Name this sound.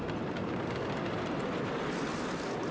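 roller coaster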